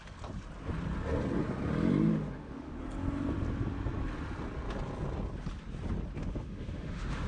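Wind buffeting the microphone over the wash of sea water around a small outrigger fishing boat. A brief pitched sound comes about one and a half seconds in and is the loudest moment.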